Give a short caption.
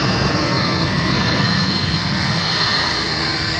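Boeing 747's four jet engines at taxi power: a steady jet rumble with a high whine over it.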